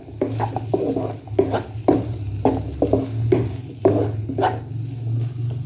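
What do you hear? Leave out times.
Wooden spatula stirring chopped onion, tomato and green capsicum frying in oil in a non-stick karahi.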